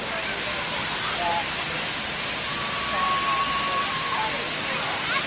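Many tall water jets of the Unisphere fountain spraying and falling back into the pool: a steady rushing hiss of water, with faint voices behind it.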